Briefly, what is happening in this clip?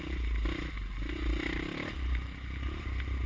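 Dirt bike engine running on a trail ride, the throttle opening and easing off again and again.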